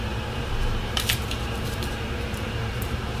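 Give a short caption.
Trading cards being handled on a desk.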